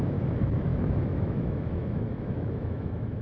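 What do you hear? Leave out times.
Yamaha NMAX scooter's single-cylinder engine running steadily while riding, mixed with wind and road rumble: a low, even hum that eases off a little.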